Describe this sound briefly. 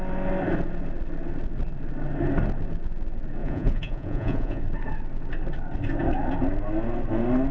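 BMW rally car's engine heard from inside the cabin, revving hard through the gears: the pitch climbs again and again and drops back at each gearshift.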